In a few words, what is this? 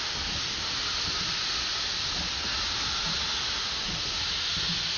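steam locomotive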